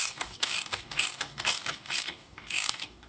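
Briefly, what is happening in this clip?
Ratchet wrench clicking in quick runs on the camshaft sprocket bolt of a Jeep 4.0 inline-six, turning the freshly installed cam to check that it spins freely in its bearings.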